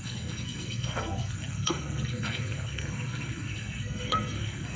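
A metal fork clicking against a glass bowl and plate while eating: a few sharp clinks, the loudest about one and a half seconds in, and a brief scraping rustle near the end.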